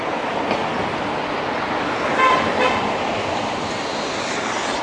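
Steady city traffic with passing cars and electric scooters. A vehicle horn gives two short toots in quick succession about two seconds in.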